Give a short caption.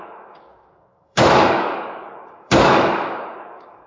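Sig Sauer P938 subcompact pistol firing 9mm rounds, each shot ringing out with a long echo. Five shots come in quick succession.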